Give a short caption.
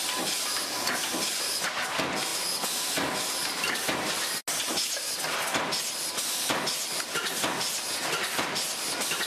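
Automatic can-making press running.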